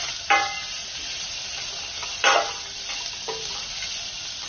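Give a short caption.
Diced carrot, green beans, shiitake mushroom and dried shrimp sizzling in a stainless steel pot as a wooden spatula stirs them. Irregular scrapes and taps of the spatula on the pot come through the steady sizzle.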